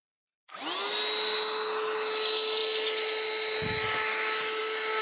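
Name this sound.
vacuum cleaner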